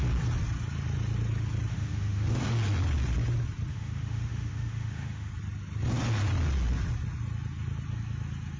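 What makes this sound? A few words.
motorcycle engine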